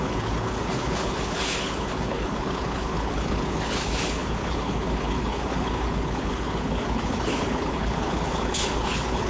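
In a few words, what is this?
truck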